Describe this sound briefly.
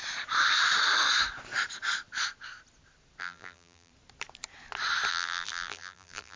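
A child's heavy breathing close to the microphone: three spells of rasping exhalations.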